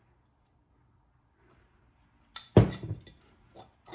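A loud hard knock with a short clatter about two and a half seconds in, then a few lighter clinks: a screwdriver and a glass wine bottle being handled while prying at the bottle's sealed metal pull-tab cap.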